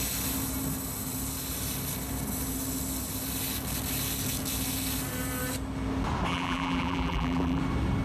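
Precision laser welding machine welding: a loud, steady hiss over a low hum, which cuts off about five and a half seconds in. A softer steady machine hum carries on afterwards.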